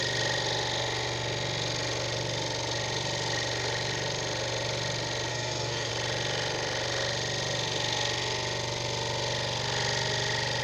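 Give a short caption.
Scroll saw running with its fine, tiny blade cutting a small workpiece: a steady motor hum with a constant low drone and the buzz of the blade in the cut.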